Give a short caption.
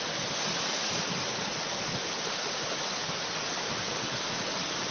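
Waterfall cascading over rock ledges: a steady, even rush of falling water.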